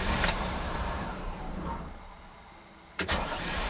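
Chevy 454 V8 in a motorhome stalling and being restarted: it runs, fades down and nearly dies around two seconds in, then is cranked and fires again suddenly about three seconds in. The stalling is the owner's sign of a dying fuel pump starving the engine.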